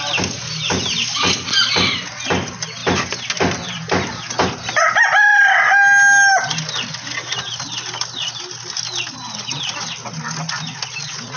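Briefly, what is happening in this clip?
Caged quails chirping and calling.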